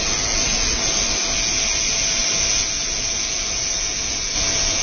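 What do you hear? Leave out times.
Electric tattoo machine running steadily, a faint motor buzz under a constant high hiss.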